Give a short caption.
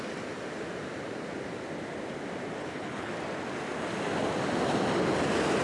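Ocean surf breaking and washing up the beach in swells.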